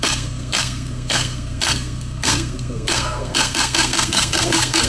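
Rifle fired in six single shots about half a second apart, then a fast string of about ten shots at roughly five or six a second.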